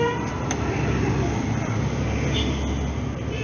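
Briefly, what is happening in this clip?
Road traffic passing close by: a vehicle engine running low and steady.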